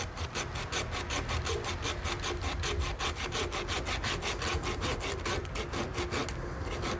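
Small hand saw cutting through a bonsai's trunk in quick, even strokes, about five a second, severing an air-layered section from the tree. The strokes pause briefly near the end, then resume.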